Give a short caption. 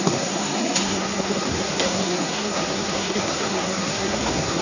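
Chicken frying over a high flame in a nonstick wok, with an even sizzle over a steady hum. A few sharp knocks come as the spatula and the glass lid touch the pan.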